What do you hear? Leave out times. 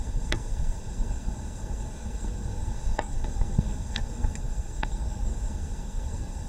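Honeybees buzzing faintly and steadily around top-bar hives, with a few sharp clicks scattered through.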